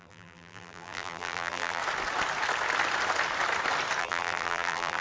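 Crowd applauding: the clapping starts about half a second in, builds, then holds steady.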